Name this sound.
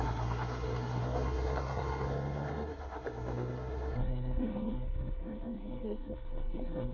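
car engine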